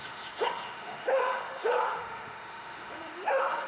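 A dog barking: four short single barks, the first weaker and the others loud.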